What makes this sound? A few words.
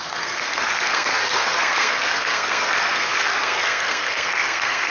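applause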